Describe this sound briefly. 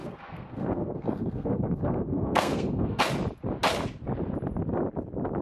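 Handgun fired in a USPSA stage.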